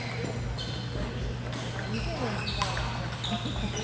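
Table tennis rally: the celluloid-type ball clicking sharply off rubber paddles and the table several times, over the steady chatter of a busy hall.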